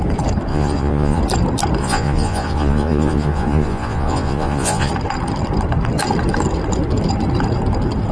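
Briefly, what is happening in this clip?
Ride noise from a camera moving along a road.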